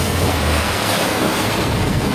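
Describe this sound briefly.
Wind buffeting the microphone over the rush of the open sea on the deck of a racing sailboat at sea.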